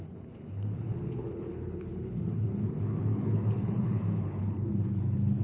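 A motor vehicle's engine running close by, a steady low hum that gets louder about half a second in and keeps building.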